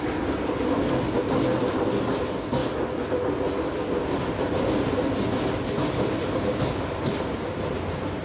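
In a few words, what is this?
train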